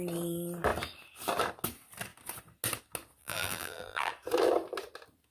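A woman's wordless voice: a held, pitched sound about a second long, then scattered breaths and small vocal noises, with sharp clicks and light knocks of handling close to the microphone.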